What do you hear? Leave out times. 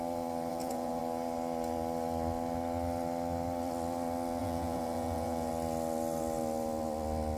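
Small brushcutter engine driving a bicycle's rear tyre by friction.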